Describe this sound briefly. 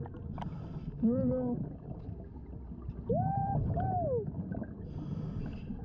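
Scuba diver breathing through a regulator underwater: two hissing inhalations, with bubbling and rumbling between them. Several rising-and-falling whistling tones, mostly in pairs, sound through it.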